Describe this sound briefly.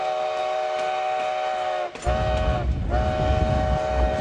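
Narrow-gauge steam locomotive, Cumbres & Toltec No. 484, a K-36 2-8-2, pulling away.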